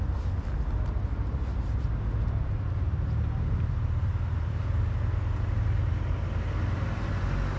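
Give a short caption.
Steady low rumble of street background noise, heaviest in the deep bass, with no single event standing out.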